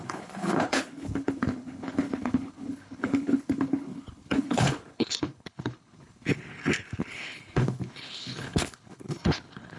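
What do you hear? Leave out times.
Irregular knocks, thuds and rustling of things being handled, some sharp clicks among them, with short pauses; no motor is running.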